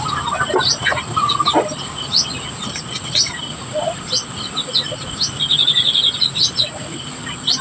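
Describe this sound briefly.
Small birds chirping with short calls and a few quick trills over a steady high insect drone.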